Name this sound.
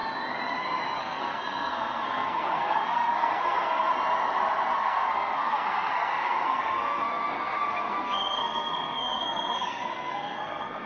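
crowd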